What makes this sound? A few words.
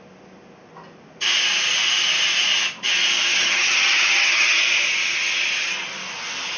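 phone speaker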